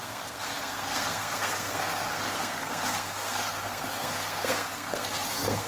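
Khoya sizzling in hot ghee in a nonstick frying pan as it is stirred and broken up with a slotted spoon: a steady hiss, with a few soft knocks of the spoon against the pan near the end.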